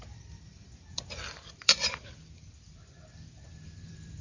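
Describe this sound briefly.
A metal ladle clinking and scraping against a stainless steel pan and pot as stew is scooped from one into the other.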